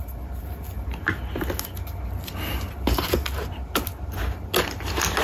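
A stack of 14-gram clay poker chips handled in the hand: faint rattling with scattered sharp clicks as the chips knock together, one about half a second in and several more between two and a half and four and a half seconds in as the stack goes back into the case.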